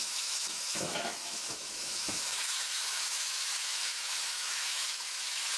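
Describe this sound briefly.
Seasoned chicken breast pieces sizzling steadily in hot oil in a stainless steel skillet.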